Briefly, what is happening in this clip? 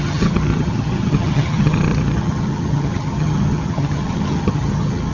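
Tortoiseshell cat purring.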